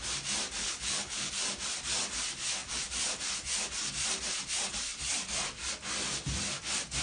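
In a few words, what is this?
drywall sander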